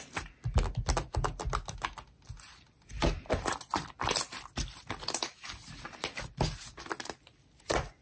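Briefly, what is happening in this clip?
Thick purple slime being scooped, stretched and pressed by hand: a dense run of sticky clicks and crackles as it pulls apart and squishes, with a few soft low thumps where it is pressed down.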